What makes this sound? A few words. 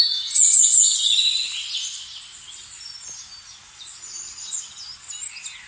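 songbird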